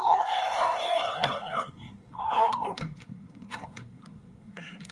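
A seven-and-a-half-month-old baby's high-pitched happy squeal, held for nearly two seconds and sliding down in pitch, followed by a short falling coo and a few faint babbling sounds.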